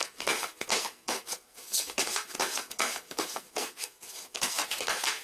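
A deck of tarot cards shuffled by hand: a continuous run of quick, irregular papery riffles and taps.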